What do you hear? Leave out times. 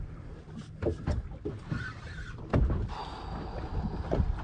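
Water slapping against a boat hull over a low rumble of wind on the microphone, with irregular sharp knocks.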